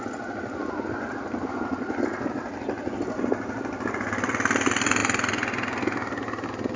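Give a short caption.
Motor vehicle engine running at low speed with steady road noise, as from a vehicle pacing a runner.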